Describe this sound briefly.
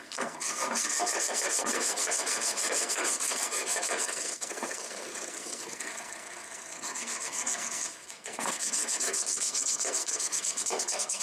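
Bare die-cast metal model car body being rubbed rapidly back and forth by hand with a small abrasive pad or cloth.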